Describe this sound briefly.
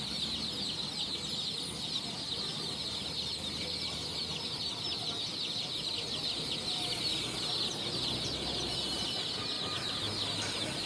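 A dense chorus of peeping from hundreds of baby chicks.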